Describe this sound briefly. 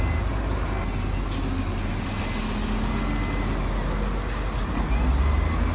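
Heavy diesel earthmoving machinery running with a loud low rumble, its reversing alarm beeping in a steady high on-off pattern the whole time. There are a few sharp knocks now and then.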